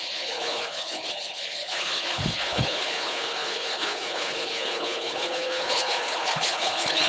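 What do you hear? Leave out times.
A crayon scribbling quickly back and forth on paper, lightly shading a large area, a steady scratchy rubbing made of many short strokes.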